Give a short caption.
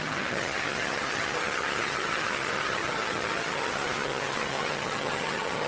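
Alstom NS16 metro train pulling out of the station: a steady, dense rumble of wheels on rail with a faint motor whine.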